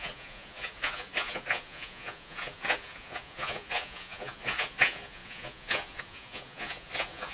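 A deck of fortune-telling cards being shuffled by hand, overhand: faint, irregular clicks of cards slapping together, a few a second.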